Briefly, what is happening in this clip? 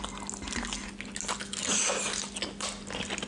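Close-up eating sounds: chewing and biting a meal of rice with kadhi and fried potato, with soft crunches and scattered small clicks and wet sounds of fingers working the food on the plates. A steady low hum runs underneath.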